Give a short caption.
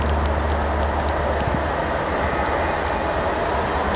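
Norfolk Southern freight train passing.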